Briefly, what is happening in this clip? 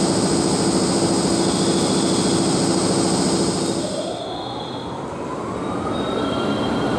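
Steady hum and whine of an EF65 electric locomotive and 12 series coaches standing coupled at a platform.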